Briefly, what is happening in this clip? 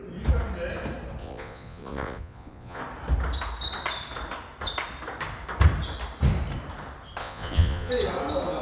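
Table tennis rallies: the ball ticking sharply off the paddles and the table at irregular intervals, with voices chattering in the background of a large, echoing hall.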